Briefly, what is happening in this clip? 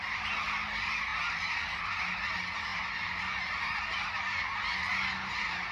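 Dawn chorus of many birds calling together, a dense, steady mass of overlapping calls with no break.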